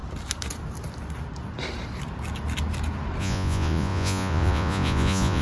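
Scattered light scratches and clicks as a tabby kitten's paws and claws bat at a twig scraped along a concrete ledge, over a low rumble that grows louder in the second half.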